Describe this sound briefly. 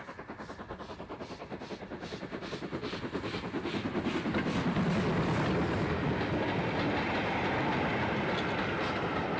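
LMS Ivatt 2MT 2-6-2T tank engine No. 41312 working steam, its exhaust beats growing steadily louder as it approaches and passes close by, with the clatter of the train's wheels on the rails.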